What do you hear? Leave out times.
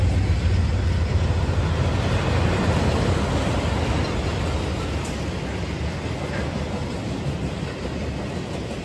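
Norfolk Southern freight train passing close by.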